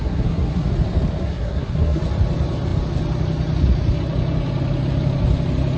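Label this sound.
tractor engine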